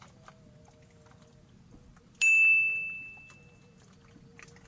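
A small bite-alarm bell on a fishing rod tip dings once, sharp and clear, then rings away over about a second and a half: a fish tugging at the bait.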